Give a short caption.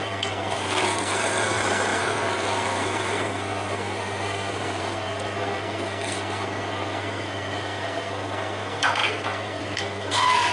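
Wood lathe running with a steady low hum while a hand-held chisel cuts into the spinning wooden spindle, giving several bursts of scraping as it shapes the rings.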